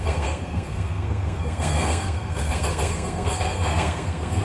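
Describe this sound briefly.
Toronto subway train running through the tunnel, heard from inside the car: a steady low rumble and hum of wheels and motors, with a few sharp clacks over the rails.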